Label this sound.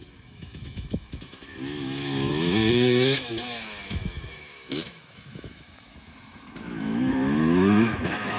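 dirt bike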